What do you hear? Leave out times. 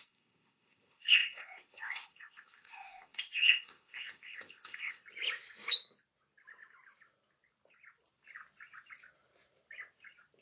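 A metal fork clinking and scraping against a stainless steel frying pan of pasta, with chewing and mouth sounds, in scattered short bursts and squeaky scrapes.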